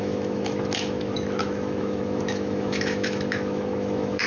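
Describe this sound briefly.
Raw eggs being tapped against a glass bowl and broken open: a series of sharp clicks and taps.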